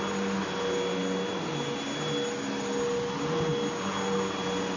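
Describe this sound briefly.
Bagless upright vacuum cleaner running steadily on carpet: a constant motor hum with a high whine over even rushing airflow, as it is pushed back and forth.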